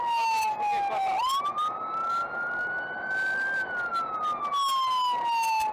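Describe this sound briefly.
Fire engine siren wailing.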